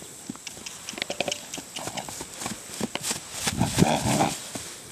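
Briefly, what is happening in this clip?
Hoofbeats of a Rocky Mountain Horse running across a grass paddock.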